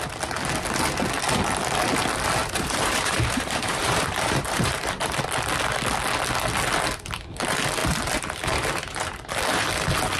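Clear plastic bag of a diamond-painting kit crinkling steadily as hands handle and open it, with brief pauses about seven and a half and nine and a half seconds in.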